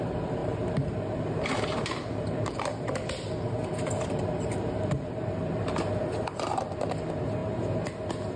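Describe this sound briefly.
Kitchen handling sounds: irregular clicks and knocks of containers and utensils being moved about, over a steady background hum.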